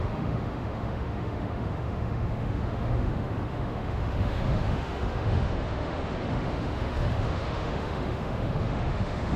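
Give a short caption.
Small waves breaking and washing up a sandy beach, a steady surf wash, with wind rumbling on the microphone.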